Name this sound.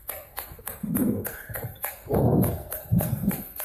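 footsteps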